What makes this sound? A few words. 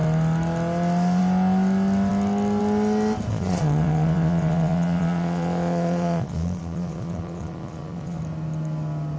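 car engine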